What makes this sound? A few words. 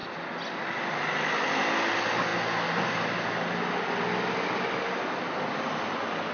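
traffic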